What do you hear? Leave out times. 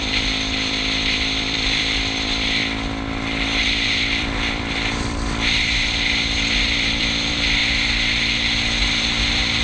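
Yamaha Cygnus scooter's single-cylinder engine running steadily at cruising speed, mixed with wind rushing over the microphone and road noise.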